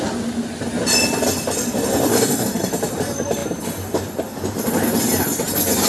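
Passenger train coaches running round a curve, heard from an open coach door: a steady rumble of wheels on the rails with a few clacks. Thin, high wheel squeal comes in briefly about half a second in and again more strongly near the end.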